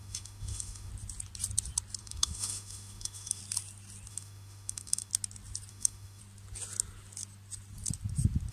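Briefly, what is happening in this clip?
Stiff, dry birch bark strips crackling and rustling as they are folded and tucked through one another by hand, with many small dry clicks and a few soft knocks.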